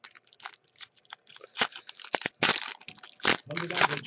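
Foil wrapper of an O-Pee-Chee Platinum hockey card pack crinkling and tearing as it is ripped open by hand: a dense run of sharp crackles, loudest just before three seconds in and again about half a second later.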